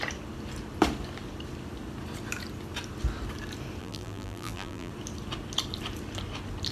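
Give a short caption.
A person chewing a mouthful of food close to the microphone, with soft mouth sounds and a few short sharp clicks.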